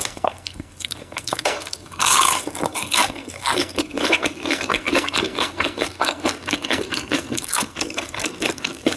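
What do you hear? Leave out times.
Close-miked biting and crunchy chewing of fried tater tots in sauce.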